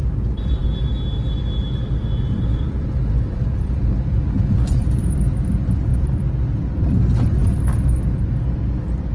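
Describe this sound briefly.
A car on the move, heard from inside the cabin: a steady low rumble of engine and road noise, with a few light clicks and knocks scattered through it.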